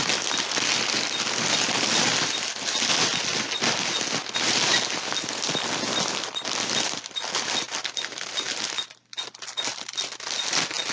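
Plastic packaging crinkling and rustling as it is handled, a dense crackle that stops for a moment about nine seconds in.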